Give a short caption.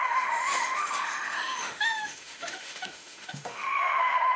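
Five-week-old Boerboel puppies whining.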